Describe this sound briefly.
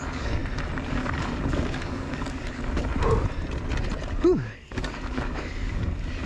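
Riding noise of a Mondraker Crafty Carbon R electric mountain bike on a dirt trail: tyres rolling over the ground, the bike rattling and wind on the microphone, with a steady low hum and a few sharp thumps over bumps.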